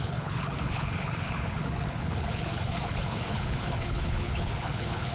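Wind buffeting the camera's microphone: a low, uneven rumble.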